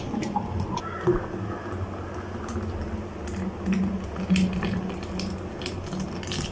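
Rose milk poured in a thin stream from a steel mixer jar into a glass tumbler: a faint liquid trickle and splash as the glass fills, with scattered small clicks.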